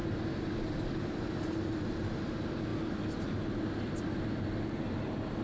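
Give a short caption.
Steady road and engine noise of a moving car heard inside its cabin, with a constant low hum.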